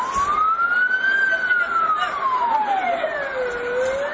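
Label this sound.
siren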